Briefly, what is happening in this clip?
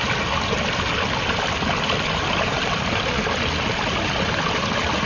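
Small stream running steadily down a short rocky cascade, water trickling over stones.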